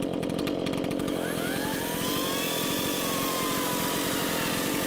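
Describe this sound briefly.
Echo gas chainsaw's two-stroke engine idling.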